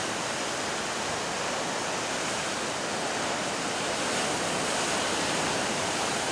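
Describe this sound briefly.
Caribbean Sea surf breaking along a rocky shore.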